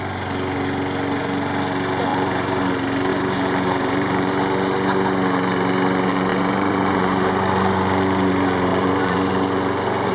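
Self-propelled gas lawn mower's small engine running steadily while the mower drives itself across the grass, growing a little louder as it comes close.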